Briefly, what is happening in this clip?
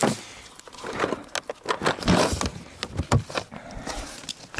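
Handling noises of unpacking gear: plastic bags rustling and the plastic ice-fishing box and its lid knocking and scraping against the plastic sled, in short irregular bursts.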